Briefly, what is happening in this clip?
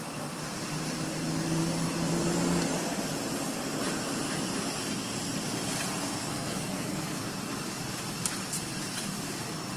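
Steady outdoor background hiss.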